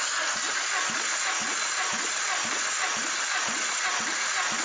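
Hyundai 1.4-litre G4FA four-cylinder engine being cranked over for a compression test on cylinder one: a loud, steady rushing hiss with a regular pulse about three times a second.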